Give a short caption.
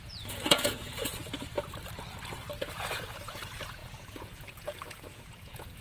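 Shallow pond water splashing and trickling as a person wades through it and moves a water-filled pot.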